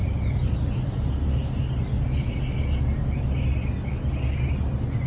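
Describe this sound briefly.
Outdoor ambience: a steady low rumble with birds chirping on and off.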